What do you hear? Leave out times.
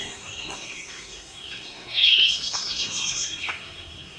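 Several wild birds singing in the early morning.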